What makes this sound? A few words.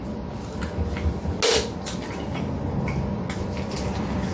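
drink can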